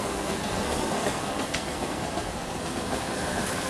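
Western Railway 'Millennium' EMU local train running through a station at speed without stopping: a steady rumble of passing coaches, with the wheels clacking over rail joints.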